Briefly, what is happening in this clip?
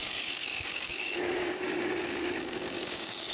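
A cherry branch spinning on a wood lathe while a hand-held turning chisel cuts along its surface.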